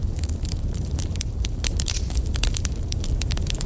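Crackling fire: irregular sharp pops and crackles, several a second, over a steady low rumble, with one louder pop about one and a half seconds in.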